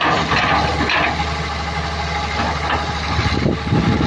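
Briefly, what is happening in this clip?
Hydraulic crawler excavator's diesel engine running steadily.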